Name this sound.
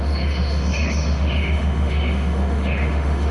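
crow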